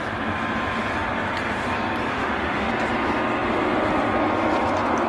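Boeing VC-25A (Air Force One 747) taxiing, its four General Electric CF6 turbofans running at low thrust. It is a steady rushing sound with a faint whine, growing a little louder about two-thirds of the way through.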